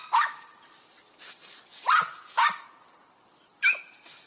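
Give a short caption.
Mountain feist squirrel dog barking at the foot of a tree it is jumping up.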